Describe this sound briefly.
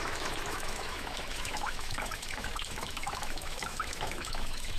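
Soak water draining out of a trailer load of rice seed through a bottom outlet valve and hose, trickling and splashing onto the ground as the seed is drained after its soak.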